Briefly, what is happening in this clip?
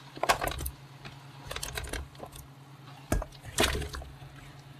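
Cut peach slices being tipped into a stainless steel pot of hot sugar syrup: several short plops and splashes as the pieces drop in.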